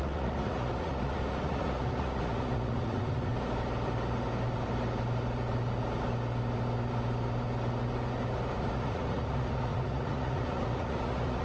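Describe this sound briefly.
Cessna 182's piston engine and propeller droning steadily at climb power just after takeoff.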